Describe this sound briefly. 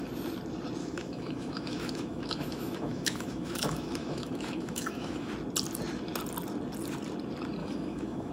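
Close-miked chewing of crunchy tacos: a run of many short, sharp crunches and mouth clicks at irregular intervals.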